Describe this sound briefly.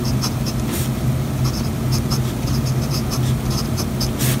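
Fountain pen nib scratching faintly on paper in quick clusters of short strokes as it writes by hand, with a few louder single clicks and a steady low hum underneath.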